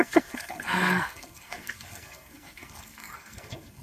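Water sloshing and trickling against the boat's hull, with a short vocal exclamation about a second in.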